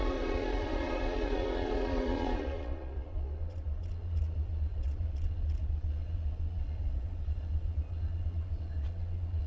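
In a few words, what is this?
train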